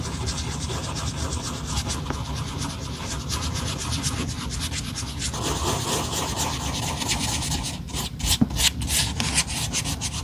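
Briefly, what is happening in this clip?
A small piece of sandpaper is rubbed by hand over the scuffed leather toe of a Blundstone boot, smoothing the scuffed area.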